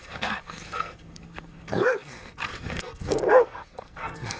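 An excited dog barking in rough play, with two short, loud barks about two and three and a half seconds in, the second the loudest. Scattered knocks and rustles come from the camera being jostled.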